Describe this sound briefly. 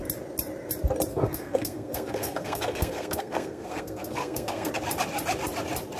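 A spoon scraping and pressing cocoa powder mixture through a metal mesh sieve.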